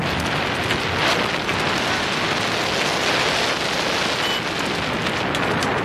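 Steady rushing wind noise buffeting the microphone of a camera moving at speed, with a few faint ticks near the end.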